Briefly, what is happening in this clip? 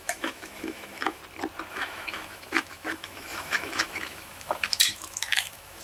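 Close-miked eating of fried rice and stir-fried chicken and vegetables: a steady run of small, wet mouth clicks from chewing.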